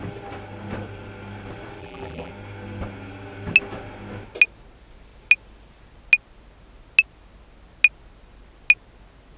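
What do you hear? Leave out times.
A top-loading washing machine runs on a cotton cycle, with water sounds over a steady motor hum.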